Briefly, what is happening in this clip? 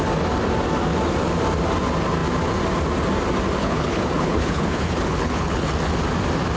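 Montreal metro rubber-tyred train running steadily through a tunnel, heard from inside the car: a loud, even rumble with a faint steady whine above it.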